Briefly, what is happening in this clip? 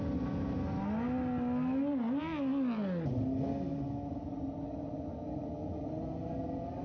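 Sport motorcycle engine held at a steady raised rev.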